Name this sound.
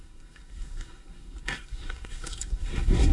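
scraping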